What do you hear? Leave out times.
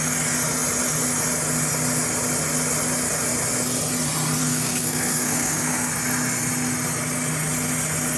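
Brazing torch flame hissing steadily while it heats a refrigeration filter drier's brazed copper joint to unsweat it for removal, with a steady low hum underneath.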